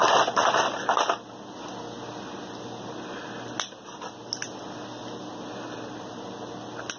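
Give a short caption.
King crab leg shells being cracked and picked apart by hand, with scattered sharp clicks and two busy stretches of crackling over a steady low hum.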